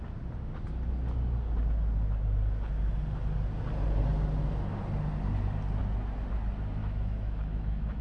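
A car passing on the street, its noise swelling from about a second in and fading again after the middle, over a steady low traffic rumble. Faint footsteps on the pavement tick now and then.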